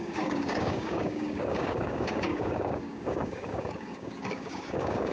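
JCB 3CX backhoe loader's diesel engine running under load while the backhoe digs, with sharp cracks and crunches several times as the bucket tears through shrubs and soil.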